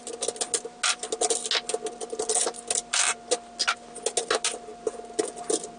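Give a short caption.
Plastic LEGO Technic parts clicking, tapping and rattling as the model is handled and set down on paper, a quick, irregular patter of light knocks.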